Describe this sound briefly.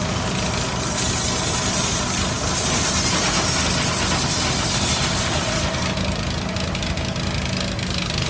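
Small petrol engine running steadily with an even hum.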